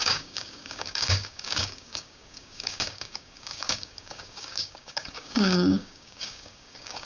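Paper and plastic crinkling and rustling with scattered sharp clicks and taps, as cash-stuffing envelopes and money are handled. A brief hum from a voice about five and a half seconds in.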